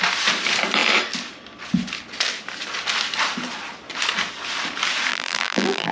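Wooden rolling pin rolled back and forth over paper sheets folded around a round of dough, the paper rustling and crinkling with each stroke, with a light knock nearly two seconds in.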